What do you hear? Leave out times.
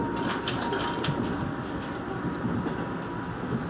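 Rheostat-controlled Korail 1000 series electric train accelerating from a station, heard from inside the car: its traction motors give a whine of several tones rising in pitch over a running rumble that grows louder.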